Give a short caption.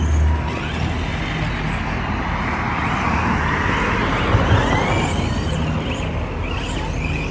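Electric motors of Arrma Senton 4x4 RC trucks whining as they rev up and down while driving on grass.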